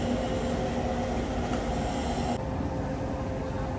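Steady mechanical rumble with a constant hum running under it. About two and a half seconds in the sound turns abruptly duller.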